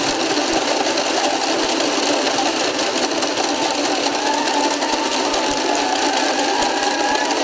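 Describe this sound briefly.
A large group striking boomwhackers, tuned plastic tubes, fast and continuously: a dense clatter of hollow pitched taps over a few ringing notes.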